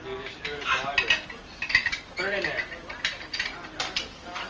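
Light clinking and clattering of small hard objects, with short snatches of indistinct voices in the background.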